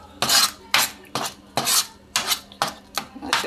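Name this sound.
spoon in pan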